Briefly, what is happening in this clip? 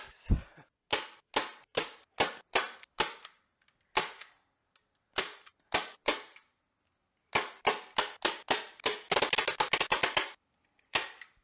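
A hand-held manual staple gun firing staples through upholstery fabric into a chair seat.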